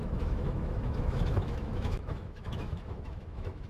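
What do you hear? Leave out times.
Cabin noise of a motorhome driving on the highway: a steady low engine and road rumble with small rattles and clicks from inside the cab.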